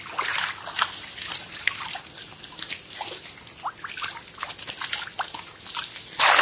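A wire-mesh keepnet full of small roach being lifted out of a pond: water dripping and trickling from the mesh, with scattered small splashes and ticks, and a brief louder splash near the end.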